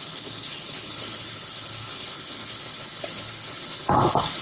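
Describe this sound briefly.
Crushed peppercorns being shaken through a fine mesh sieve onto a plate.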